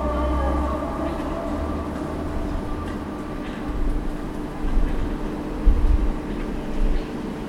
Ramallah, Palestine - friday afternoon outside 2
recorded on zoom H2